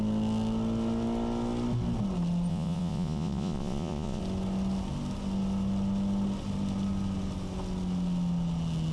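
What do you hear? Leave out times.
BMW 323ti's 2.5-litre straight-six engine under hard acceleration, heard inside the cabin.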